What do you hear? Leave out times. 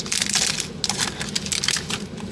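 Plastic candy wrappers crinkling as they are handled and pulled open by hand, with many irregular crackles.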